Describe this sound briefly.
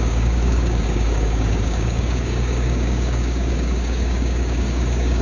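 Steady rushing of a muddy stream flowing over and around rocks, with a deep low rumble underneath.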